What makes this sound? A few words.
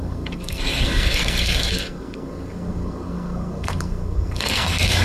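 fishing reel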